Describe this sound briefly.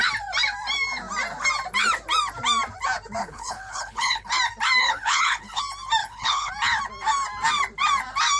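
A litter of young puppies yipping and squealing.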